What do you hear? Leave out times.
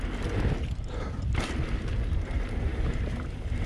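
Mountain bike riding down a dirt singletrack: a steady rumble of wind and tyres on the camera microphone, with the bike rattling and knocking over bumps.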